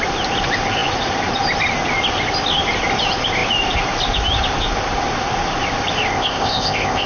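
European bee-eaters calling from a treetop: many short chirping calls from several birds, over a steady background hum.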